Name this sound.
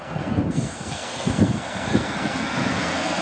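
diesel train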